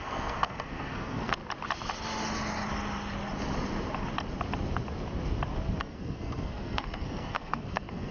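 Mountain bike rolling over a dirt and gravel track: a steady low rumble of tyres on the loose surface and wind on the microphone, with frequent sharp clicks and rattles as the bike jolts over stones and ruts.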